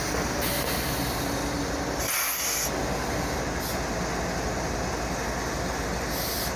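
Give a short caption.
CSX GE ES44AC-H diesel locomotive running close by as it pulls a freight train away: a loud, steady engine drone with train noise.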